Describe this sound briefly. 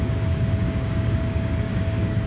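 Cabin noise of a Boeing 787 climbing after takeoff: a steady deep drone from its twin turbofan engines and the rushing airflow, with a thin steady tone running through it.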